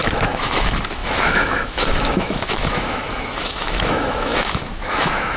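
Footsteps through undergrowth on a mossy, leafy forest floor, with brush rustling and twigs snapping in irregular steps that grow fainter as the walker moves away.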